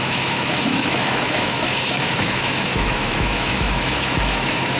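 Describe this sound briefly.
A chef's knife cutting a boiled whole chicken into pieces on a wooden cutting board, with a few sharp knocks of the blade striking the board.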